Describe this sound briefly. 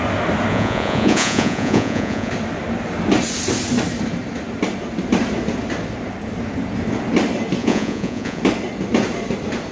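An Indian Railways passenger express arriving at a station behind an electric locomotive. The locomotive passes.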